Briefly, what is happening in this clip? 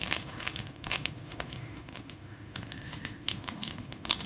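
Cadbury Perk wafer-bar wrapper and its inner foil crinkling and tearing as it is unwrapped by hand.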